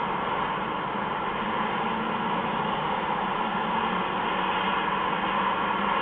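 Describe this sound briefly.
Steady hiss-like background noise, growing slightly louder over the stretch, with no distinct calls, knocks or other events.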